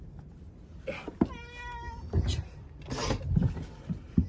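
A cat meowing once, a steady call of under a second, among several short knocks and thumps.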